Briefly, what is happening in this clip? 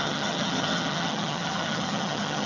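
Heavy diesel engines of Caterpillar D10N bulldozers and 651E wheel tractor-scrapers running under load during push-loading, with a backup alarm beeping steadily over them.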